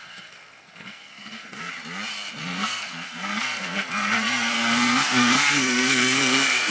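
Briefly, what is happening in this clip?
Yamaha Blaster ATV's two-stroke single-cylinder engine revving up and down as it is ridden.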